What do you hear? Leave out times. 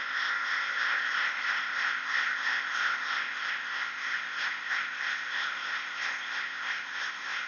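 Large arena crowd applauding steadily.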